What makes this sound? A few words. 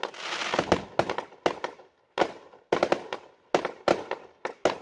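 fireworks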